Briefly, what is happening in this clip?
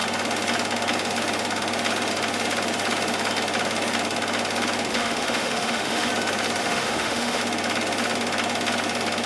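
Film projector running: a steady mechanical whirr with no change throughout.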